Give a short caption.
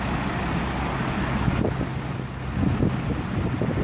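International DT466 inline-six turbo diesel running steadily, powering the PTO hydraulics as the cable-reel arm lifts the reel.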